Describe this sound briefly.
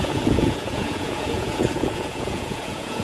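Outdoor amusement-park thrill ride running, a steady machine hum over a low rumble.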